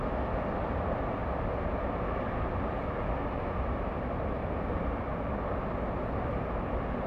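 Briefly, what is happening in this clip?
F-1 rocket engine gas generator firing on a test stand, burning liquid oxygen and RP-1 kerosene.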